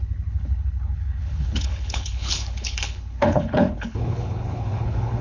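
Glass perfume bottles clinking and tapping as one is set back on a shelf among others, with two sharper knocks about three seconds in, over a low steady hum.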